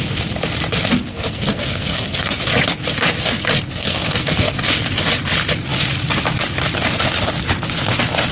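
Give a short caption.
Black plastic bubble wrap being torn open and crumpled by hand.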